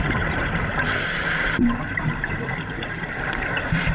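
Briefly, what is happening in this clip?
Underwater sound of scuba breathing.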